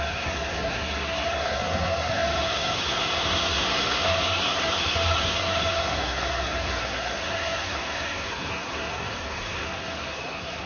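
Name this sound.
motor drone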